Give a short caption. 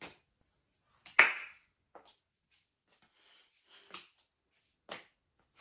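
Scattered handling noises: soft rustles and light knocks.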